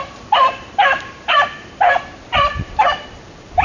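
A lone beagle baying as it runs a rabbit, giving short barks about two a second: the hound is on the rabbit's scent trail.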